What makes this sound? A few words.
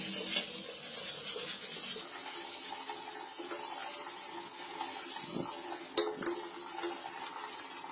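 scrubbing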